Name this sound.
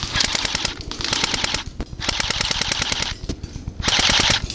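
airsoft gun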